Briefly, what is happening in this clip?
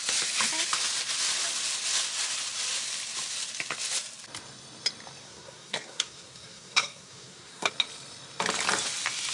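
Plastic film and a plastic meat tray crinkling as they are handled.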